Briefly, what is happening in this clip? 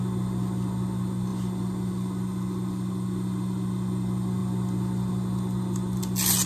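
Raincoat fabric being handled and smoothed by hand, rustling.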